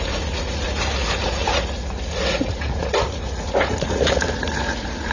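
An egg frying in butter in a nonstick pan, a quiet steady sizzle and crackle, with a few sharp clicks about halfway through.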